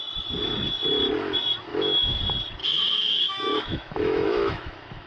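Vehicle horns honking in dense street traffic: a long high-pitched beep, then shorter beeps, and a louder, harsher horn about two and a half seconds in. Motorcycle engine and traffic noise run underneath.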